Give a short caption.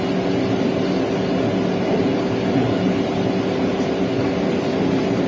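Steady hum of a saltwater aquarium's pumps and filter, a continuous motor drone with a few level tones under an even hiss of moving water and air.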